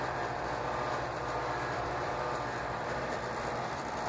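David Brown 995 tractor's three-cylinder diesel engine running steadily under load as it pulls a three-bottom plow through the soil, heard from inside the cab.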